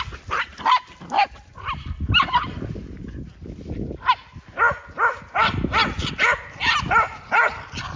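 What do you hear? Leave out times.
Several dogs barking and yipping as they play together, in quick runs of short barks with brief lulls between them.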